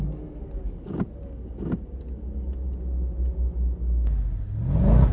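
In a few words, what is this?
car engine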